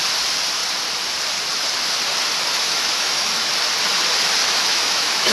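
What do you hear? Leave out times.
Heavy tropical downpour in strong wind, a steady dense hiss of rain.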